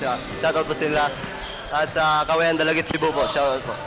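A young man speaking into a handheld microphone, with basketballs bouncing on the hardwood gym floor in the background.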